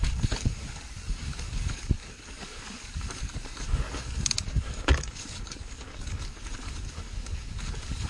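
Mountain bike descending a rough dirt singletrack: tyres rumbling over the dirt and the bike rattling and knocking over bumps, roots and rocks, with the sharpest knock about four and a half seconds in.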